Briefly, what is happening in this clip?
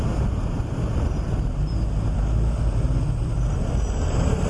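Urban road traffic: a steady, low rumble of cars and a bus in the street.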